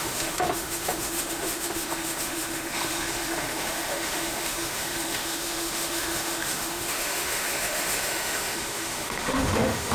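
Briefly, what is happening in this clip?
Water from a kitchen tap running and splashing into a stainless-steel sink as a lobster is scrubbed under it with a brush. Scattered knocks of shell on steel sound throughout.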